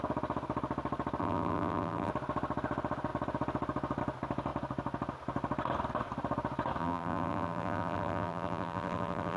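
Dirt bike engine running steadily at low revs, near idle, while the bike is worked up a steep trail. Two sharp knocks stand out about five and a half and six and a half seconds in.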